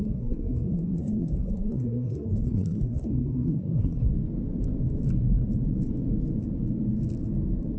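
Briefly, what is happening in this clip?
Steady low rumble of a car driving slowly, engine and tyres heard from inside the cabin.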